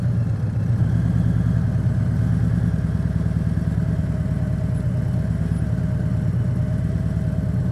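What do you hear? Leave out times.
Harley-Davidson Road Glide Limited's V-twin engine running steadily at low revs while the bike creeps along at walking pace.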